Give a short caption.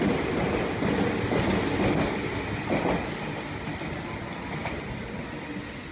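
Meitetsu limited-express electric train (1030/1230 series Panorama Super with an 1800 series) pulling away from the station. Its traction motors whine, rising in pitch as it gathers speed without wheel slip, while the wheels clack over the rail joints as the cars pass.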